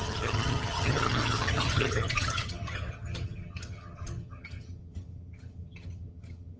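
Tap water running into a sink as a shaving brush is rinsed, dying away about three seconds in; then a string of short, sharp flicks, about three a second, as the wet brush is shaken out.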